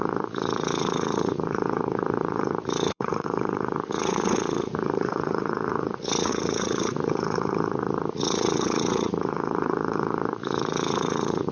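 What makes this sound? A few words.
cat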